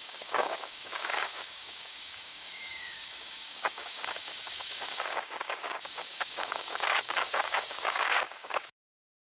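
Handheld electric paint sprayer hissing as it sprays paint, with a thin high whine. It drops out briefly about five seconds in, starts again, then stops about eight and a half seconds in.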